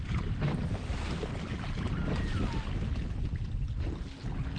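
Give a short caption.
Gulls calling around the boat.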